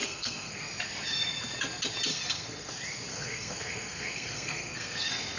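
Outdoor daytime ambience: a steady high insect buzz, a run of short rising bird chirps about two and a half to three and a half seconds in, and several sharp clicks in two quick clusters near the start and about one and a half seconds in.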